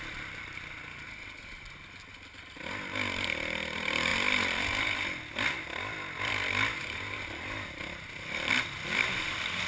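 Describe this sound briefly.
Motocross bike engine under race load, revving up and down through the gears as the rider goes on and off the throttle, with knocks and clatter from the bike over rough ground.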